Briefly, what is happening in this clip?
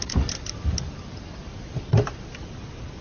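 Fishing tackle being handled: clicks and clinks from a spinning reel and rod, with a few short rustling bursts.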